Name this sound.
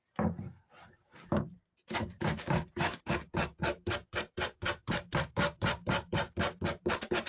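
sanding block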